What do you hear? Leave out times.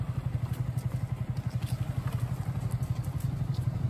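Yamaha single-cylinder motorcycle engines (R15 V3 and FZ) running at low revs with a fast, steady pulse as the bikes move slowly past.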